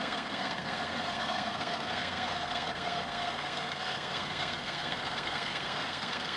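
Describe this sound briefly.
Vicon DMP 2401 TC 8 ft disc mower conditioner running stationary off a tractor's PTO, its cutter bar and conditioner spinning with a steady mechanical drone and whine along with the tractor engine.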